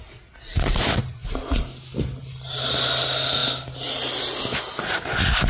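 Knocks and rustles from a phone being handled, the loudest near the end, with a breathy wheezing hiss in the middle that lasts about two seconds with a short break.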